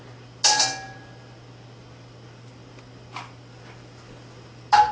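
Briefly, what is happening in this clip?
A metal utensil strikes the rim of a stainless steel wok as coconut oil is knocked off into the pan.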